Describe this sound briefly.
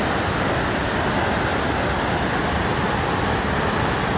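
Fast mountain river rushing: a steady, unbroken noise of running water.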